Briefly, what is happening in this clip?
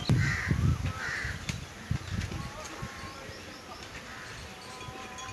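Birds calling.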